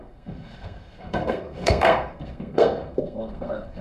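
Table football play: the ball and the rods' plastic men knocking, with three sharp, loud hits about two to three seconds in.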